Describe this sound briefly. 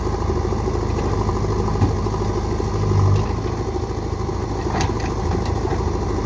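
Diesel engines of a JCB 3DX backhoe loader and a tractor running together, with the backhoe's engine note growing deeper and stronger for a few stretches as it works its loader. A few short sharp knocks are heard.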